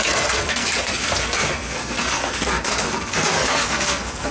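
White wrapping paper rustling and crinkling as it is unfolded and pulled off an item by hand, in a run of quick, uneven crackles.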